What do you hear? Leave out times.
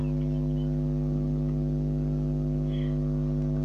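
Steady electrical hum made of several even, unchanging tones.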